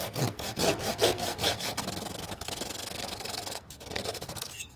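Hand-working of walnut wood: quick back-and-forth rasping strokes, about three or four a second, merging into a steadier stretch of rubbing, with a short break about three and a half seconds in and a few more strokes near the end.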